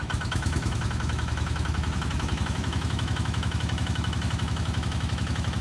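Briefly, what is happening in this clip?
Dump truck engine running steadily while its tipper bed is raised. After a cut, another truck's engine runs louder, with a few short, sharp knocks.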